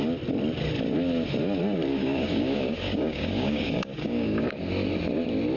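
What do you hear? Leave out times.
Enduro dirt bike engine revving up and down without pause as it is ridden hard over rough trail, heard close from the rider's helmet camera, with occasional knocks and scrapes.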